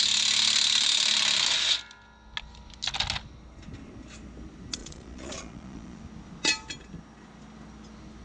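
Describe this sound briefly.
A cordless power tool run on the boat trailer's steel frame.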